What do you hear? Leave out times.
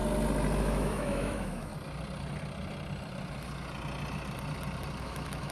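Mahindra backhoe loader's diesel engine running and revving up repeatedly under load as it drives and pushes soil with its front bucket. A high reversing alarm beeps at times.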